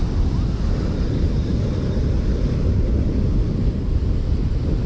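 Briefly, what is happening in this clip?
Waves breaking and washing up a shingle beach, with wind buffeting the microphone.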